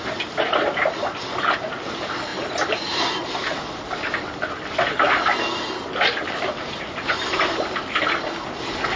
Baltimore, MD, USA - Canton Waterfront
Sittin on the dock of the bay